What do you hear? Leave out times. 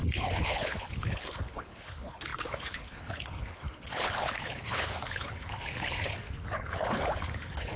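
Shallow water splashing and sloshing in irregular bursts as a person wades and grabs fish by hand, with a low rumble coming and going.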